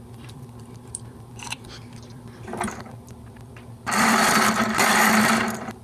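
Small cordless electric screwdriver whirring for about two seconds, in two runs with a brief break, as it drives a screw into the centre of a 3D-printed crank handle. A steady low hum runs underneath.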